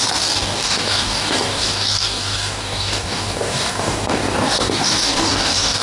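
A small dog's paws pattering and scuffing on a smooth hard floor as it scrambles about playing, with scattered light clicks and soft swishes. The loudest is a brief swish at the very start.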